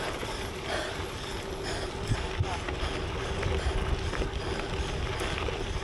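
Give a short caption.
A gravel bike ridden at speed, with a steady rolling hum and low rumble throughout and regular mechanical clicking from the bike.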